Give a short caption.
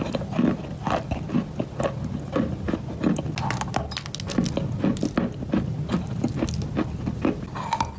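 Close-miked biting and chewing of thick sticks of pressed edible chalk.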